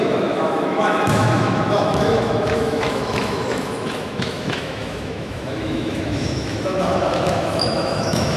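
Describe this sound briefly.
Men's voices calling out across a large indoor sports hall, with the futsal ball thudding now and then as it is kicked. The whole sound is echoing.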